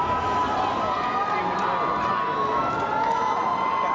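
A large crowd cheering and screaming steadily, with many high voices held at once over a general hubbub.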